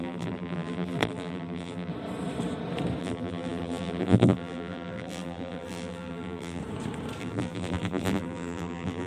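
Phone microphone being handled and carried while walking on a boardwalk: scattered crackles and knocks, the sharpest about a second in, near the middle and near the end, over a steady outdoor background hiss.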